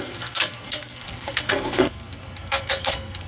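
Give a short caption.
Kindling fire crackling and popping inside the firebox of a small sheet-steel tent wood stove, a slow first fire lit to cure the new stove. Sharp cracks come irregularly and thickly throughout, some much louder than others, over a low steady hum.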